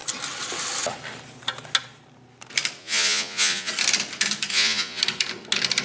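Ratchet strap on a moving dolly being tightened: a hiss of the webbing pulled through the metal ratchet buckle, then the buckle cranked in quick runs of sharp clicks from about two and a half seconds in.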